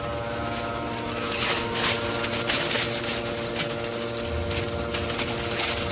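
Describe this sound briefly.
Scrap metal shearing baler and its feed conveyor running with a steady machine hum.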